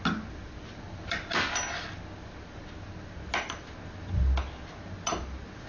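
Scattered light clinks and taps of metal cutlery against a ceramic plate, about six separate ones, the loudest about one and a half seconds in, with a soft low thump just after the middle.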